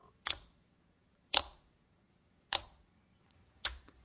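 Clear-based slime with small beads being poked and pressed by fingers, giving four sharp popping clicks, about one a second, as the slime is pushed down and released.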